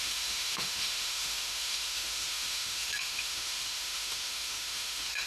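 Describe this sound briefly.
Chicken pieces frying in butter in a frying pan: a steady sizzle, broken several times by sharp clicks of metal tongs as raw pieces are added.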